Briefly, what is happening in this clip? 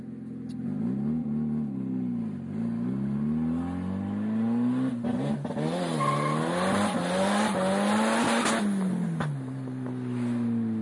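Turbocharged Volkswagen Gol GTI 16v four-cylinder engine heard from inside the cabin under hard acceleration. The revs rise and fall several times.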